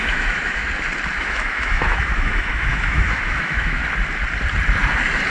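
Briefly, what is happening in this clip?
Small sea waves washing over low shoreline rocks: a steady hiss of surf with a low rumble beneath.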